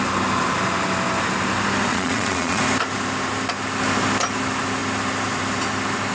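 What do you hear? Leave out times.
Hammer blows on the steel pipeline of a concrete pump truck, struck repeatedly through the first two-thirds.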